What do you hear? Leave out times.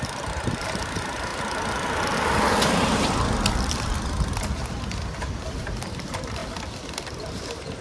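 Riding a bicycle along a city street: steady road and wind noise with scattered clicks.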